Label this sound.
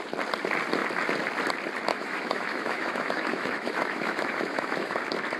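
audience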